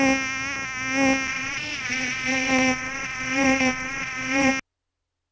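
Mosquito whining in flight, a buzzing drone that wavers in pitch and swells and fades in pulses; it cuts off suddenly about four and a half seconds in.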